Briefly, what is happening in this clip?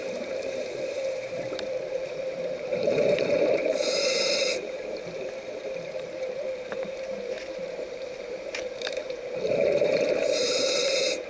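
Scuba diver breathing through a regulator.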